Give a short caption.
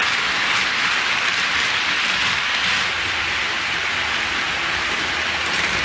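HO scale model trains rolling over sectional track: a steady hiss and clatter of small metal wheels on the rails and rail joints.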